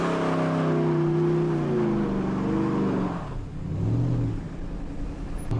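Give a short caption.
Lifted Ram pickup's Hemi V8 revving hard and loud while it spins donuts in snow, its pitch climbing and dropping over and over with the throttle.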